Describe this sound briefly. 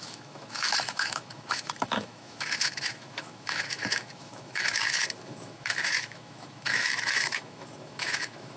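Dry seeds and grain mix being scooped out of clear plastic lidded containers and poured into ceramic bowls.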